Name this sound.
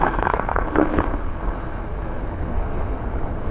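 broccoli crushing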